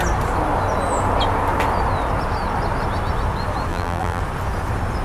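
Small songbirds chirping: a quick high trill near the start, a few single chirps, then a run of rapid short notes, over a steady rushing background noise.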